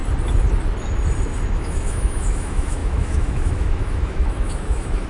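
Marker pen writing on a whiteboard: faint, irregular squeaks and scratches over a steady low rumble of room noise.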